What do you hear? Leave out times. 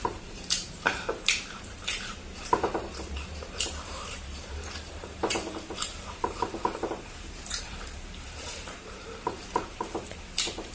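Chewing and mouth smacking of a person eating rice and chicken by hand, with irregular soft clicks and squelches as fingers mix rice on a banana leaf.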